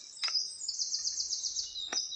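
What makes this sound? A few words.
bird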